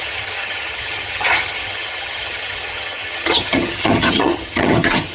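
Cabbage sizzling faintly in hot oil in a metal kadai, a steady hiss. From about three and a half seconds in, a perforated metal spoon scrapes and clatters against the pan, stirring it in a quick run of strokes.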